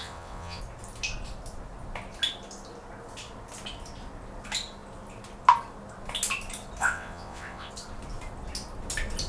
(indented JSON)
{
  "title": "Pilėnų g., Ringaudai, Lithuania - Water dripping inside manhole",
  "date": "2021-01-21 19:42:00",
  "description": "Recording of a manhole on the side of a street. Large amount of snow was melting and dripping, droplets reverberating inside. Distant highway hum and occasional passing car can also be heard. In the end, a car passes by at higher speed, smearing the microphones with snow. Recorded with ZOOM H5.",
  "latitude": "54.88",
  "longitude": "23.81",
  "altitude": "79",
  "timezone": "Europe/Vilnius"
}